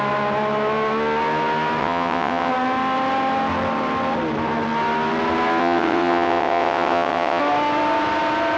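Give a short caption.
Matra V12 Formula One engine at high revs, heard from on board, its pitch climbing steadily.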